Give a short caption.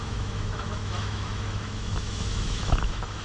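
Fishing boat's engine running with a steady low drone, under the rush of wind and rough sea.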